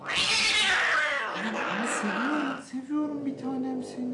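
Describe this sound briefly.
Agitated domestic cat yowling repeatedly while it is restrained for a veterinary exam.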